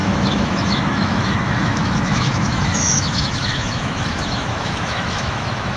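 Wind buffeting the microphone: a steady low rumble with an even hiss, without rising or falling.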